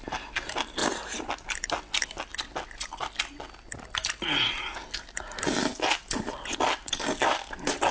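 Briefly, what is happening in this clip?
Slurping and chewing of spicy enoki mushrooms in chili broth, close to the microphone: a dense run of short, wet mouth noises as bundles of the strands are drawn in and bitten.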